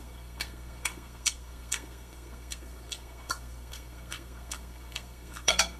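Close-miked chewing of a fried fresh-oyster pancake: short wet mouth clicks about twice a second, with a brighter, ringing clink of dishware near the end.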